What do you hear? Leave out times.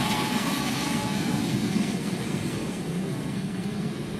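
Hiroshima Electric Railway streetcar no. 1905 passing close by on grass-covered track.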